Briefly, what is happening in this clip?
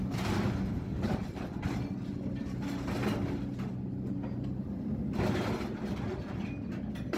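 Excavator's diesel engine running steadily under hydraulic load while its shear attachment crushes and cuts roo bars (vehicle bull bars) in a skip bin, with repeated sharp cracks, crunches and clanks of bending and snapping metal.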